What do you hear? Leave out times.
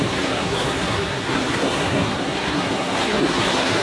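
Choppy sea and wind noise.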